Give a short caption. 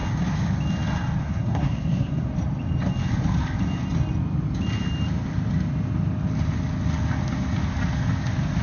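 Kubota compact track loader's diesel engine running steadily under load with its forest-mulcher head working.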